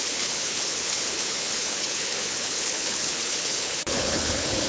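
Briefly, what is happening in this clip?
Rushing water of a mountain stream and waterfall, a steady even rush.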